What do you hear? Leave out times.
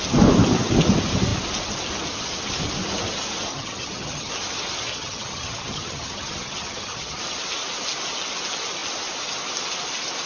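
Steady heavy rain with thunder.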